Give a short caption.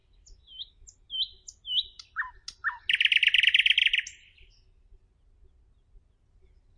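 Nightingale singing in separate phrases with short pauses between them.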